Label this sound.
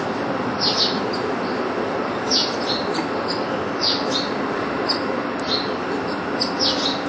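weaver bird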